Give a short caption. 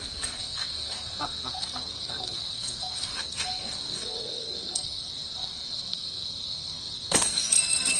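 A steady, high-pitched insect drone, with a few faint clicks.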